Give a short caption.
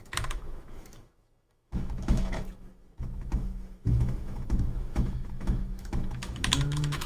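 Computer keyboard being typed on: quick runs of key clicks, broken by short pauses.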